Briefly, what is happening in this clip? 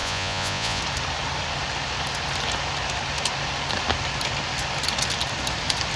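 Steady rain falling, a constant hiss with many sharp ticks of individual drops striking a hard surface.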